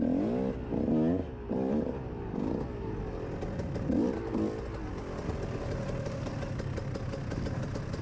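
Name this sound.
dirt bike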